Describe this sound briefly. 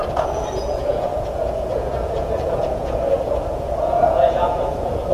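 Echoing sounds of an indoor small-sided football game in a large hall: players calling out and the occasional thud of the ball being kicked.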